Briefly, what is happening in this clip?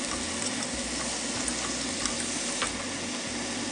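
Cauliflower sizzling in a hot nonstick wok while it is stirred with chopsticks, which tick and scrape against the pan now and then.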